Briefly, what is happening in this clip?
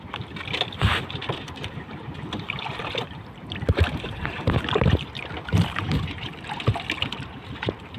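Fishing handline being hauled in hand over hand on a small boat.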